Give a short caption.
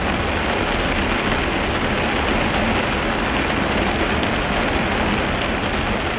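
Car driving on wet roads in the rain: a steady hiss of rain and tyres on wet asphalt over a low road rumble.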